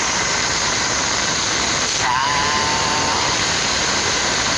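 Loud, steady noise: an even rushing hiss with no rhythm or change. About two seconds in, a brief voiced sound rises and then holds for about a second.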